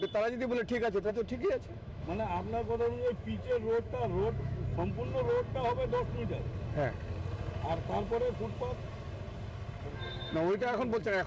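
A man talking steadily over road traffic, with a vehicle's low engine rumble swelling in the middle and fading away.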